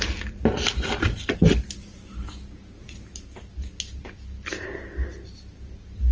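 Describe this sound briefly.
Handling noise: plastic jars of nail dip powder clicking and knocking together and rustling in their cardboard box as one is put back and another picked up.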